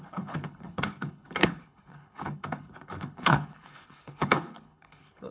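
Lid of a Vitamix FoodCycler FC-50 food recycler being set on the bucket and twisted to line up and lock: a string of short clicks and knocks, the loudest two a little before three and a half and four and a half seconds in.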